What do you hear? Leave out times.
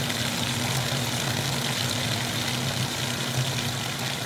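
A steady rushing noise, even from start to finish, with a low steady hum beneath it.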